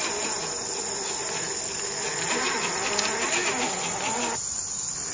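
Axial SCX10 III RC crawler's electric motor and geartrain whining as it crawls over rocks, the pitch rising and falling with the throttle, then cutting off abruptly near the end. Underneath, a steady high insect buzz.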